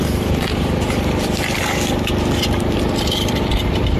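Outdoor background noise: a low, uneven rumble with a faint steady hum and scattered small clicks and rattles.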